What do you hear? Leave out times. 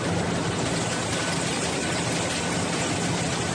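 Stream log feeder for a book-binding machine running: a steady mechanical hum with a low drone under a broad whirring noise from its motors and belt conveyor.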